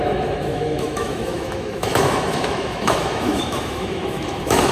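Badminton rally: rackets striking the shuttlecock in sharp hits about a second apart, the loudest near the end.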